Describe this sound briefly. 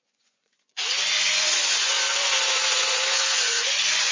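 Handheld electric sander with a foam-backed sanding pad running against a wooden dagger handle. Its motor pitch dips and recovers as the wood is pressed into the pad.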